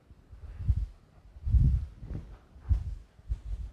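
Wet sponge wiping a chalkboard: a run of soft, low rubbing knocks, five or six strokes in about four seconds.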